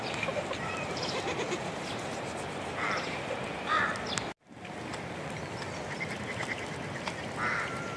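A resting flock of sheep and goats, with a few short bleats over a steady background hiss. The sound drops out for an instant about four seconds in.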